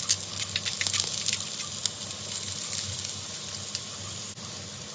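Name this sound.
pan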